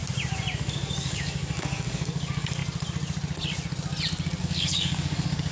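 Outdoor rural ambience: birds chirping over a steady, fast-pulsing low hum, with a few sharp clicks.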